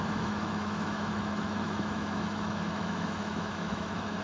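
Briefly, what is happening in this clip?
Diesel engine of a single-drum road roller running steadily as the machine drives over loose earth.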